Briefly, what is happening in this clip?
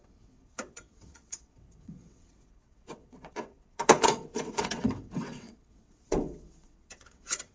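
Hand tools on the bolts of the EGR pipe flange: a socket ratchet clicking in short runs.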